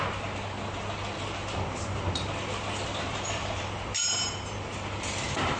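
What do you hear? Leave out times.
Metal parts and pliers clinking and knocking against each other and the workbench as a Hinota CG 435 brush-cutter engine is taken apart.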